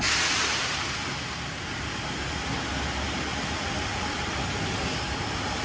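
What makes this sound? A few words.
train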